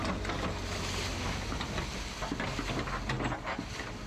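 Excavator's diesel engine running steadily under hydraulic load as its bucket drags through a flooded ditch. Repeated splashes, scrapes and knocks come from the bucket working the water, weeds and silt.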